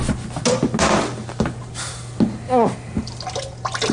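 Muffled moans and whimpers from a gagged, tied-up man, broken by knocks and scuffles as he kicks on the floor.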